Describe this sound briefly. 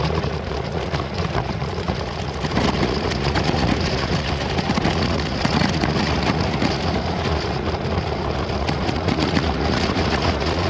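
Steady wind and road rumble from riding an electric scooter along a city street, with wind buffeting the microphone.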